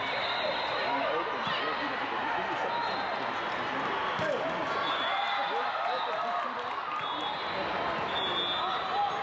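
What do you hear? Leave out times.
Volleyball match in a large sports hall: a constant hubbub of many players' and spectators' voices, with the thumps of the ball being hit and landing.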